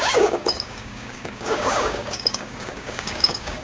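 Zipper of a fabric camera sling bag being pulled open in two strokes, about a second apart, followed by a few light clicks and handling rustles.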